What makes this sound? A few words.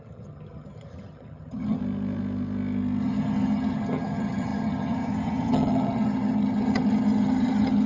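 water pump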